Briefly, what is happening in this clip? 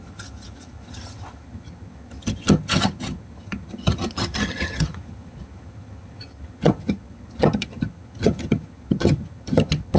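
Chef's knife dicing a red chili pepper on a plastic cutting board.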